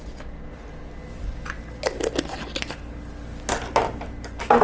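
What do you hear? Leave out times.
Hands pushing bay leaves into a glass jar packed with vegetables.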